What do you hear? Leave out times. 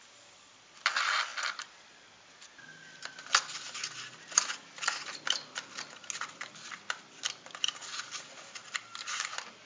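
Miniature porcelain tea set pieces clicking and clinking together as they are handled, set into a tray and stacked.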